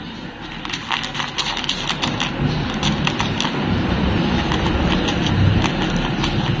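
A cat crunching dry kibble from a plastic bowl: quick irregular runs of sharp crunches starting about a second in, over a low rumble.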